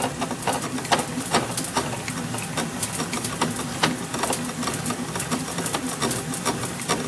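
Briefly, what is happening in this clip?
Hand-operated bat roller working a composite softball bat's barrel between its rollers to break it in.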